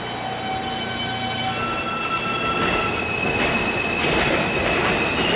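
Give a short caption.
R160A subway train accelerating away from the platform.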